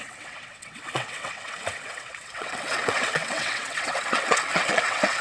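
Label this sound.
splashing water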